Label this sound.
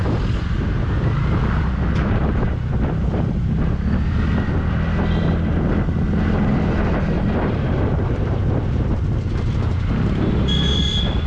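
traffic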